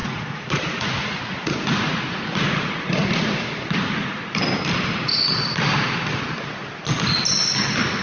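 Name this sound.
basketball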